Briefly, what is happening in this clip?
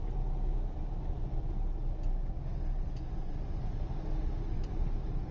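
Truck engine pulling steadily, heard from inside the cab as a loud low drone.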